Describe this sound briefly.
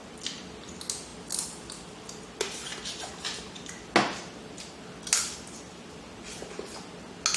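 Close-up eating sounds: irregular clicks, crackles and smacks as crab legs are picked apart by hand and the meat is chewed.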